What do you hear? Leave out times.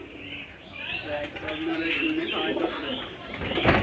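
Caged pigeons cooing.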